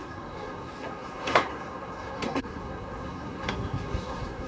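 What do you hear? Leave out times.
A few light clinks and taps of a plate and fork being handled on a table.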